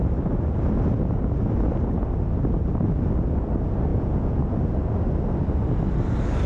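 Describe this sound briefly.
Loud, steady wind noise buffeting an action camera's microphone on a fast downhill run on a footbike.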